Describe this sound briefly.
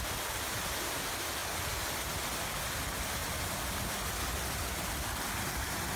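Many fountain jets spraying and splashing back into a pool: a steady rushing hiss of falling water.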